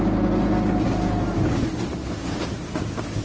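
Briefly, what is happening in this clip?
Dump truck's engine revs up and holds a steady raised speed to drive the hydraulic hoist that tips the loaded bed.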